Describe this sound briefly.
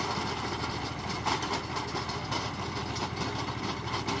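A 16 hp compact tractor's engine running under load as its 4-foot, 24-blade rotavator churns dry soil, with a dense crackle over a steady hum.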